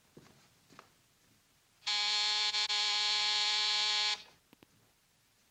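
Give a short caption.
Electric door buzzer pressed insistently.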